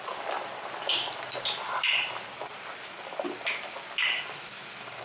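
Youtiao dough deep-frying in hot oil in a shallow pan: a steady sizzle with scattered small pops and crackles.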